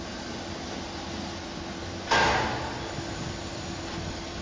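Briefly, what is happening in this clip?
Heavy construction machinery running with a steady droning hum, the rotary drilling rigs of a piling site.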